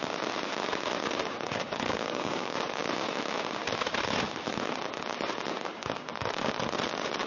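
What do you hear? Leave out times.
Aerial fireworks display: shells bursting with sharp bangs at irregular intervals over a haze of crackling stars.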